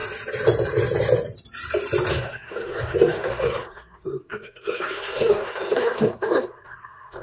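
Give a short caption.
Boiling water poured into glass jars in several short pours with brief breaks between them, a little into the bottom of each jar to scald and sterilise it before pickling.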